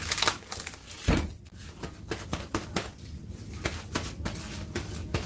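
Plastic cling film crinkling as it is peeled off a plastic meat tray, then a paper towel rustling as raw beef is blotted dry, with one dull knock about a second in.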